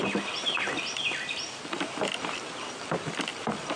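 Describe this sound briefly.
Outdoor ambience in a yard.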